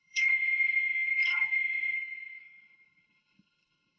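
Two chime tones: a high ding about a third of a second in, then a second, fuller ding with lower tones about a second later, both ringing out and fading away within about three seconds.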